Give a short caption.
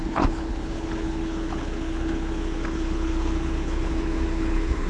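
SUV driving slowly over a rocky dirt trail: a steady engine and fan hum.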